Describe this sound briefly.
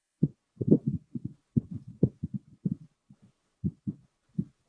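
Irregular soft, low thumps and bumps of handling noise, muffled and heard over a video call, with dead silence between them.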